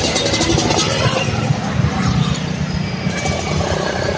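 Steady road traffic noise, a mix of passing cars and motorcycles, with a few light clicks in the first second.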